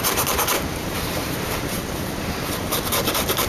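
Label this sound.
scissors on denim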